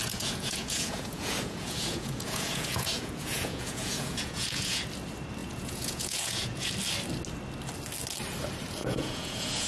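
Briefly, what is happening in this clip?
Kitchen knife chopping fresh parsley on a wooden cutting board: a run of irregular crisp, crunchy cuts through the leaves and stems.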